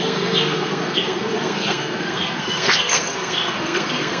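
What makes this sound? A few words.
insect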